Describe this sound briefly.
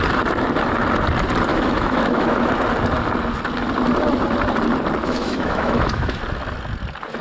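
Mountain bike rolling along a dirt trail.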